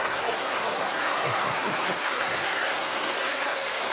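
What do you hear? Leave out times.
A large audience applauding steadily in response to a comedian's punchline.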